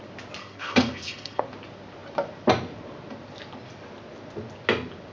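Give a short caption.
Metal ladle clinking and scraping against a wok and a plate as curry is spooned out over rice, in scattered sharp knocks with quiet gaps between.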